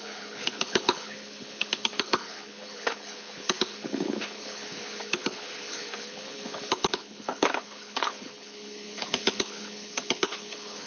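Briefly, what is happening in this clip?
Wooden mallet striking a steel chisel to chop a mortise into a hardwood board: sharp knocks in quick clusters of a few blows, with pauses between.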